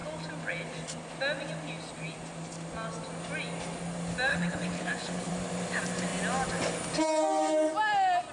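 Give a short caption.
Passenger trains at a station. A Class 170 Turbostar diesel unit runs with a steady engine hum.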